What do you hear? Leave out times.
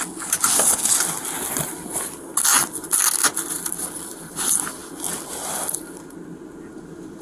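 Irregular rustling, crackling and scraping of clothing and gear rubbing against a body-worn camera's microphone as the wearer moves.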